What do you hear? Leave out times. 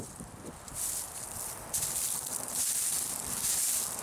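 Wind buffeting a handheld camera's microphone.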